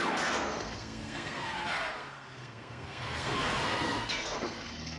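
Car-chase soundtrack: a crash of breaking glass at the start, then the Citroën 2CV's small air-cooled flat-twin engine running hard while its tyres squeal.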